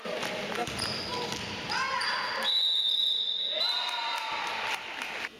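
A referee's whistle blown in one long steady blast about two and a half seconds in, stopping play. Before it, a basketball bounces on the gym floor amid shouting voices.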